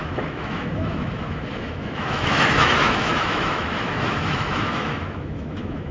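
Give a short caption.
Typhoon wind gusting against the house, heard through a window.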